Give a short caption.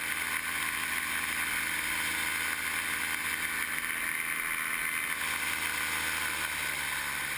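Paramotor engine and propeller running steadily at cruise, loud and close.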